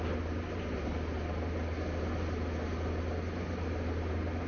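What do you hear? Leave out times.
Hyundai Robex 290LC excavator's diesel engine running under working load with a steady low drone while the machine swings its boom and bucket between the rubble pile and a truck.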